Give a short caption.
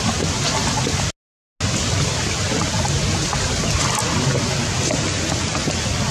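Running water with light splashing from a young macaque wading through a shallow pool.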